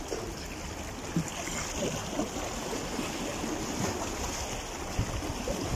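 Small sea waves washing and splashing against the concrete blocks of a breakwater, a steady water hiss.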